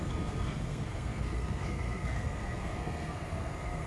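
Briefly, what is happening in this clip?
CTA Brown Line 'L' train running on the elevated track, heard from inside the car: a steady low rumble with a faint high wavering whine, and a few clicks.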